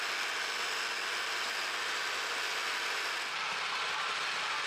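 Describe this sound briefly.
Versatile 315 tractor running under load, pulling a disc cultivator and a Cambridge roller across the field, with a steady metallic rattle and clatter from the working implement.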